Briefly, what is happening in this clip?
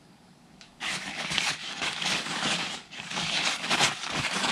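Paper towel rustling and crinkling close by as hands rub it over slices of smoked pork luncheon meat to wipe off the oil.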